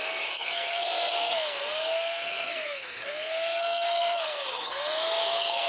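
Handheld electric paint sprayer running and spraying paint thinner: a steady vacuum-cleaner-like motor whine with the hiss of the spray, its pitch dipping briefly three times, then starting to wind down at the very end as it is switched off.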